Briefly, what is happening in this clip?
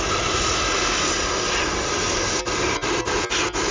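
LNER B1 4-6-0 steam locomotive 61306 'Mayflower' getting under way with its train.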